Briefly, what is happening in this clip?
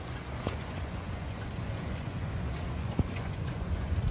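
Steady rain falling.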